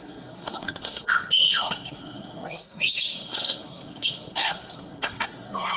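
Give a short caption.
Birds of paradise calling: runs of loud squawks and quick down-slurred notes with short pauses between them.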